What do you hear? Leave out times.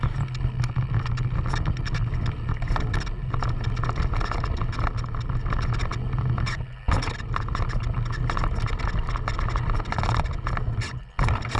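Onboard sound of a downhill mountain bike descending a rough dirt trail: continuous wind buffeting on the handlebar camera's microphone with the bike rattling and clattering over bumps.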